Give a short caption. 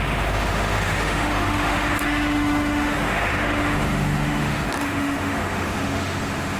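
Boeing 737-800's CFM56 jet engines heard across the airfield during the landing roll.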